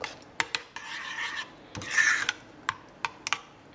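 A metal spoon stirring thick mayonnaise sauce in a glass bowl: two scraping strokes against the bowl, the second the louder, with several light clinks of the spoon on the glass.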